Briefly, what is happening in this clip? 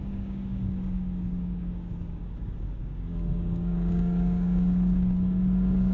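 Exhaust of a BMW E46 330xi's straight-six, with a muffler delete and aftermarket headers, heard from inside the cabin while driving.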